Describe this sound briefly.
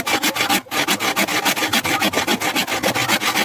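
Handsaw cutting through a wooden block in quick, even strokes.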